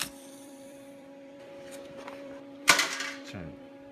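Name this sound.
welding arc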